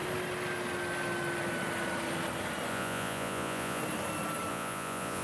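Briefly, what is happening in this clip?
Eurocopter EC155 twin-turbine helicopter running on the ground with its rotor turning, a steady loud turbine and rotor noise. Several whining tones slowly fall in pitch throughout.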